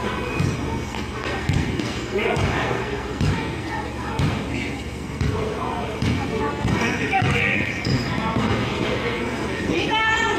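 A basketball dribbled on a hard gym floor, bouncing about once a second, echoing in the large hall, with voices in the background.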